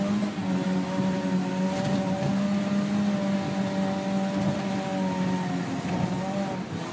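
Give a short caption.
BMW E36 Compact engine revving hard, heard from inside the cabin.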